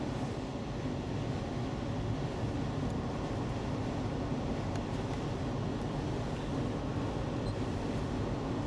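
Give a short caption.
Steady road and engine noise heard inside the cabin of a 2003 Acura MDX cruising at highway speed: an even, low rumble of tyres and drivetrain.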